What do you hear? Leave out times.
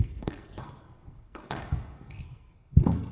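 Squash rally.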